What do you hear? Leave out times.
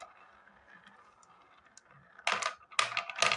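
Balls rolling around a plastic spiral-funnel marble run and clattering as they drop through the centre hole into the base.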